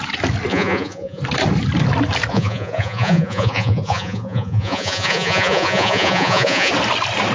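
Seawater splashing and trickling alongside a small bamboo-outrigger fishing boat as a gill net is worked over the side, with scattered sharp knocks and clatter throughout.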